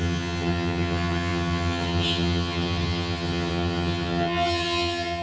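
KRL commuter electric train standing at the platform with a steady running hum, then about four seconds in its horn sounds one long, loud, steady note after the doors have closed, signalling departure.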